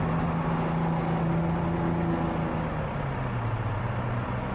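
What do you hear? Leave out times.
City bus engine running amid depot traffic noise.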